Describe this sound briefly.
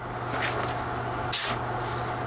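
A sheet of paper being sliced with a sharp handmade knife.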